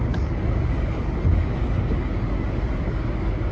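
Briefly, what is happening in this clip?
Car engine heard from inside the cabin, idling low while stopped.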